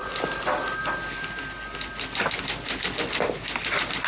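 Typewriter keys clacking in quick, irregular runs, starting about two seconds in.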